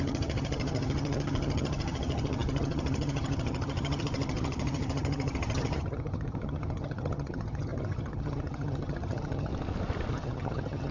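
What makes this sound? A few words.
engine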